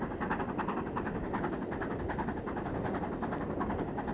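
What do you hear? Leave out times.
Train noise from a carriage window behind BR Britannia class 4-6-2 steam locomotive 70013 Oliver Cromwell working at speed: a steady loud rush of exhaust, wheels and wind on the microphone. Scattered sharp clicks are char thrown out of the smokebox hitting the camera.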